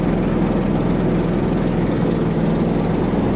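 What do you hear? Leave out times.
A river boat's engine running steadily at cruising speed as the narrow wooden boat moves along, with a constant hum and no change in pace.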